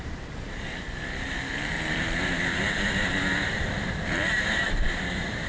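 Motocross bike engine revving as the bike is ridden over a dirt track, heard through a helmet-mounted camera and largely buried under wind rush on the microphone. The engine note climbs in pitch a couple of times, the second time about four seconds in.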